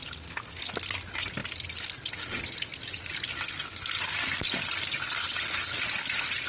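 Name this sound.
tap water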